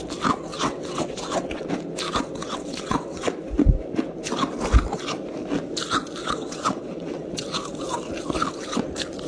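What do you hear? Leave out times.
Ice being chewed in the mouth close to the microphone.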